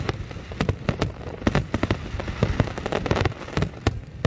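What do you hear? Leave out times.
Fireworks display at close range: aerial shells bursting with sharp bangs and crackling.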